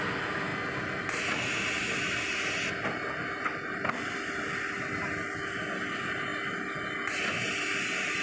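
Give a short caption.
Belt-fed multi-row woodworking boring machine (JESH Z6XL) running as it feeds and bores a panel.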